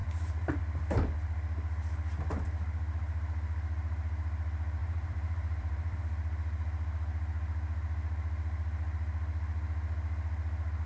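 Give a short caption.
A loud, steady low hum with no change in pitch or level.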